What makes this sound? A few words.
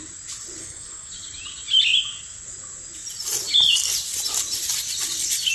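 bird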